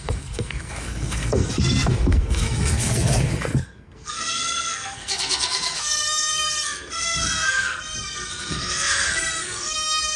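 A low rumble with a few sharp clicks, which cuts off abruptly about three and a half seconds in. Then goats bleating over and over, one pitched bleat after another.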